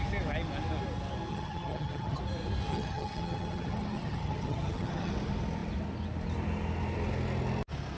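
City street traffic: engines of cars and auto-rickshaws running in a steady low rumble with a hum, and a faint steady higher tone through the first few seconds.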